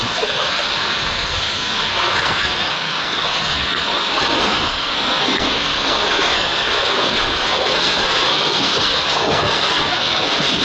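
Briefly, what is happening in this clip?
Steady rush of a small waterfall and creek echoing in a narrow rock slot canyon.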